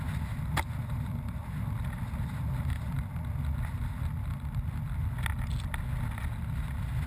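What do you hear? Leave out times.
Wind rumbling on an action camera's microphone, with rattles and knocks as it is ridden over a rough, stony dirt trail.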